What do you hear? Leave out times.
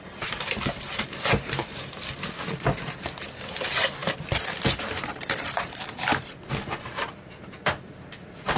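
Packaging rustling and crinkling as it is handled and opened, with scattered light clicks and knocks.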